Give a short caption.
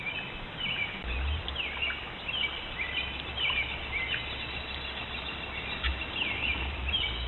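Wild turkeys calling, heard through a trail camera's microphone: many short, high calls come one after another throughout. Several deep, low rumbles rise and fall beneath them.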